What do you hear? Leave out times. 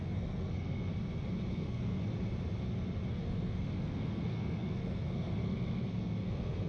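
A high-wing seaplane's engine and propeller running steadily in level flight, a loud, unchanging drone.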